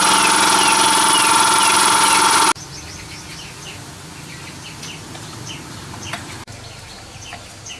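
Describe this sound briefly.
Compressed-air equipment: a steady hiss of air spray over a running air compressor.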